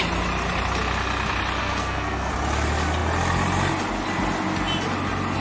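Diesel tractor engine running as the tractor drives up and passes close by, its low rumble growing loudest about three to four seconds in.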